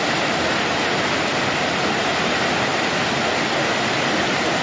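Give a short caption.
Heavy rain falling steadily, a dense even hiss.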